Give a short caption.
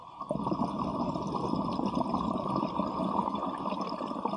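Scuba diver breathing through an open-circuit regulator, heard underwater.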